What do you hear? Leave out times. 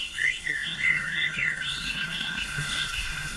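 Small birds chirping, a quick run of short repeated notes, faint.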